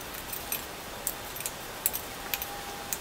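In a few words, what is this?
felt remover tool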